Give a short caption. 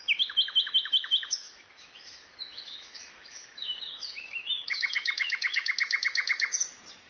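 Songbird singing in a series of loud phrases: fast trills of rapidly repeated notes and clear whistles.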